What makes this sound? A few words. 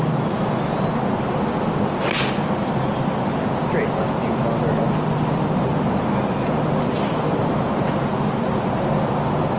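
golf shot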